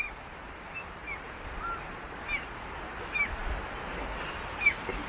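A bird calling outdoors, a series of about eight short, arched chirps at irregular intervals, over a low, steady background rumble.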